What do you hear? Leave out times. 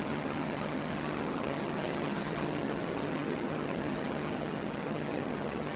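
Sea surf breaking and washing up the shore: a steady rushing noise.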